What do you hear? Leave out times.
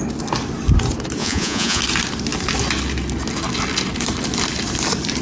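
Cellophane wrapper of a trading-card pack crinkling in irregular crackles as it is handled and opened.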